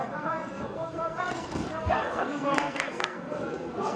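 Voices calling out around a boxing ring during a live bout, fainter than a close commentator, with a few sharp knocks about three seconds in.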